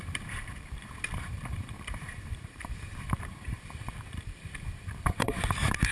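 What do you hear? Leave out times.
Wind buffeting a GoPro's microphone while a ski tourer skins uphill, with faint regular clicks and swishes of the strides and pole plants.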